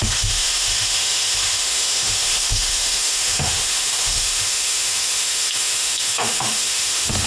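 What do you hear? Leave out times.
Salmon patties sizzling steadily in hot oil in a skillet, with several short knocks of a spatula and utensil against the pan as the patties are turned and lifted out.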